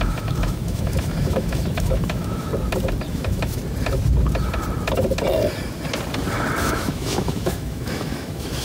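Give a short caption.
Hands working a car's manual shift lever and shift boot while swapping the shift knob: scattered light clicks and handling rustle.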